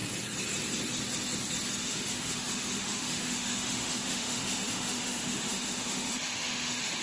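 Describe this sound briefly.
Coconut and palm fiber cutting machine running: a loud, steady mechanical hum and rush from its motor, rotary blades and blower fan.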